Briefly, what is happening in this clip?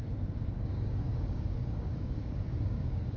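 Road noise inside a car's cabin at highway speed: a steady low rumble of tyres and engine.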